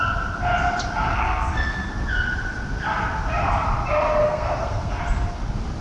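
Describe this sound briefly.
Beagles baying as they run a rabbit's trail, several dogs' voices overlapping in drawn-out notes of different pitches, with wind rumbling low on the microphone.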